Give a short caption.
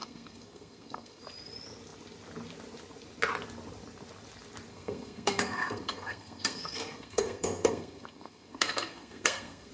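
Thick vegetable curry bubbling in a steel pot, with a steady fizz and small pops, while a steel ladle stirs it and clinks against the pot.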